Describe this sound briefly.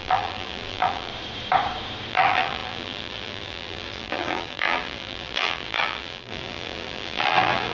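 Kitchen knife chopping a boiled egg white on a wooden cutting board.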